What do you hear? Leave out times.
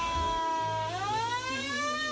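A siren wailing.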